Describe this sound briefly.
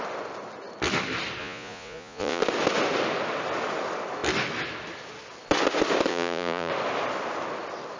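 A fireworks display firing volleys of aerial shells.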